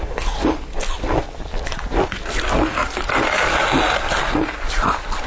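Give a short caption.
Shaved ice being crunched and chewed, close-miked.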